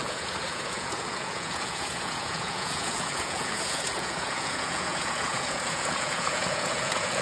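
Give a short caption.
Small rocky creek running steadily, a continuous rush of water, while a soft plastic water-filter reservoir is held in the current to fill.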